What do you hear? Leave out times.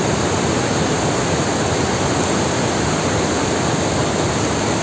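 Large waterfall plunging down a cliff, a steady even rush of falling water and spray.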